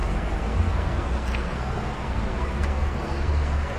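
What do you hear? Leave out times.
Traffic on a wet city street in the rain.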